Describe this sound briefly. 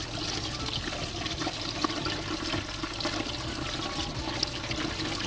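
Cold tap water running over boiled spiral pasta in a plastic colander and splashing into a steel sink as the pasta is rinsed.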